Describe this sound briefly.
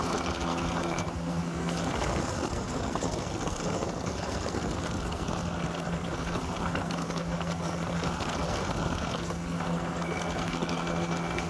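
Small aircraft's engine droning steadily inside the cabin, a constant low hum over a rush of air.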